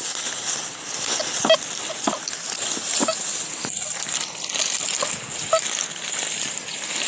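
Metal detector search coil sweeping through dry, long crop stubble: the stalks crackle and rustle about once a second with each swing and step, over a steady high hiss.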